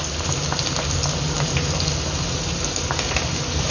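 Freshly added chopped onions sizzling in hot oil in a kadhai: a steady sizzle with scattered small pops and crackles. Near the end a wooden spatula starts stirring them and the sizzle gets louder.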